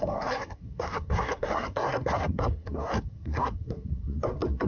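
Wooden spoon stirring cake batter in a pot, scraping in repeated strokes that get faster near the end.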